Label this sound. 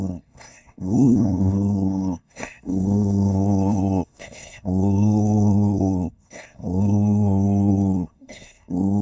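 dog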